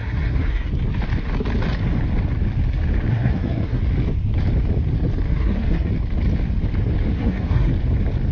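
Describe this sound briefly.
Wind buffeting the microphone during a mountain bike ride, mixed with the tyres rolling over the dirt trail: a steady, loud, deep noise.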